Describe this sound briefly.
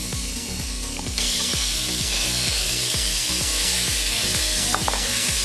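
Food sizzling as it fries in a pan, with a steady hiss and a few sharp clicks.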